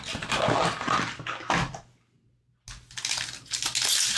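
Foil wrapper of an Upper Deck Stature hockey card pack crinkling and being torn open by hand, in irregular crackles. The sound drops out completely for under a second about two seconds in, and the crinkling returns denser after that.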